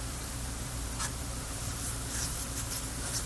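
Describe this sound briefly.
Small clicks and light scratching from parts and tools being handled while working inside an amplifier, over a steady low hum.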